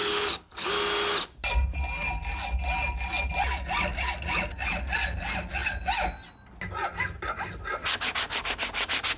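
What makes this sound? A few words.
metalworking tools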